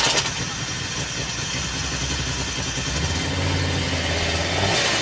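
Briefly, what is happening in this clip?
Rally car engine running.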